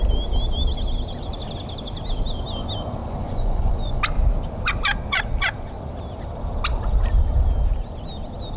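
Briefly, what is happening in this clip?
Wild turkey gobbling in three bursts of rapid rattling notes.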